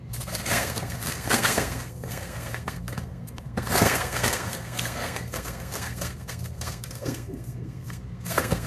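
A fabric pop-up cat tunnel rustling and crinkling as a kitten scrambles inside it, in three spells of movement.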